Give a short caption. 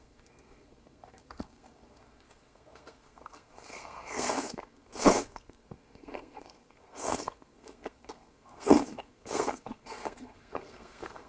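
Close-miked chewing and biting of naengchae jokbal, sliced cold pig's trotters with crunchy vegetables: wet crackly mouth sounds throughout.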